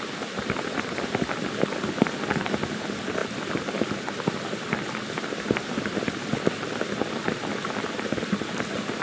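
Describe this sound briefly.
Steady pouring monsoon rain on forest foliage: a dense hiss of rainfall full of many separate drop ticks.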